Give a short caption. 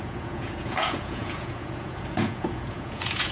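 Kitchen scissors snipping green onion into a frying pan.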